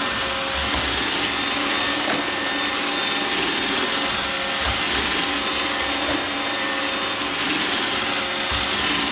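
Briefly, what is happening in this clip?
iRobot Roomba 800-series robot vacuum running steadily: a constant motor whine and suction noise as it travels over a tiled floor, with a few brief clicks.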